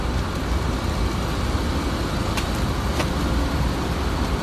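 Steady low rumble of vehicle engines and traffic, with a few faint clicks about two and a half seconds in and again near the end.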